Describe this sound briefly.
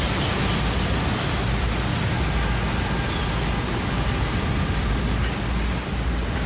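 Steady rushing noise of a motorboat under way: wind buffeting the microphone, with water rushing past the hull and a low rumble.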